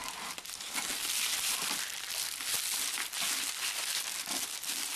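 Clear plastic bag crinkling and crumpling as it is pulled out of a cardboard box and handled, with a stream of sharp crackles, the sharpest a little past the middle.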